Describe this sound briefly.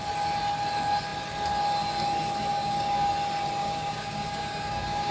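A steady machine hum with a constant high whine, and a few faint clicks.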